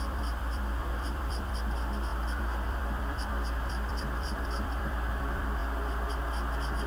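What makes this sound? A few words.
marker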